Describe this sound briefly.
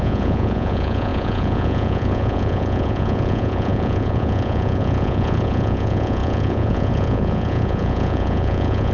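Engine of forest railway locomotive No. 132 running steadily, heard close up from its bonnet.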